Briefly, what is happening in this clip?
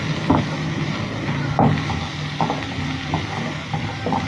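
A spatula stirring sliced carrots, green peppers and onion in a non-stick frying pan.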